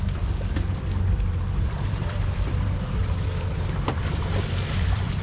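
Steady low rumble of wind buffeting the microphone over the boat's twin outboard motors, with sea water washing along the hull.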